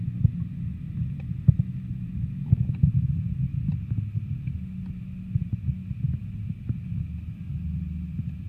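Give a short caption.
Muffled low rumble with scattered small clicks and knocks, picked up by a camera held underwater: water movement and handling noise against the submerged housing.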